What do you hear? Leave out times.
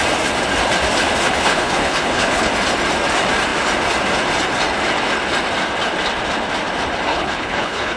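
ČME3M diesel shunting locomotive passing close.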